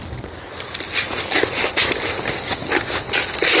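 Footsteps: a string of soft, irregular crunching steps that begins about a second in.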